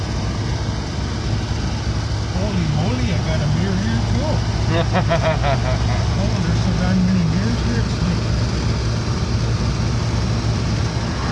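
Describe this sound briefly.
The 1938 Graham's supercharged straight-six running steadily as the car drives along, heard from inside the cabin with road noise.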